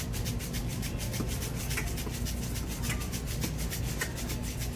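Rattling, rubbing handling noise, a fast even run of clicks about eight a second, over a steady low hum.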